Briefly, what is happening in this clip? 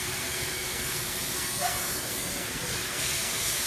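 Steady background hiss of a busy dog-show venue, with a faint constant hum and scattered faint distant voices.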